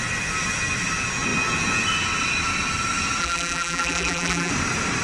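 Hydraulic press running idle: a steady motor-and-pump hum with several high whining tones over it. A brief louder noise comes near the end.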